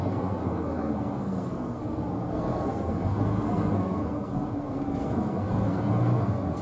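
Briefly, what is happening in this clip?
Scania L94UB bus engine heard from inside the passenger cabin while driving, its note rising and falling several times as it pulls through the gears, over steady road noise.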